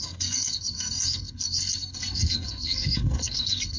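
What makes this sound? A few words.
bird chicks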